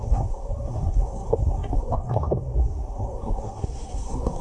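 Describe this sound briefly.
Lake water picked up by a camera held underwater.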